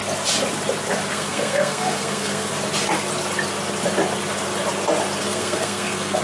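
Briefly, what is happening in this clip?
Steady electrical hum of aquarium air pumps over running, dripping water from the linked tank system.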